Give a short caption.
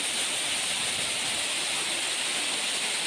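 Large waterfall cascading down a stepped rock face into a pool: a loud, steady rush of falling water.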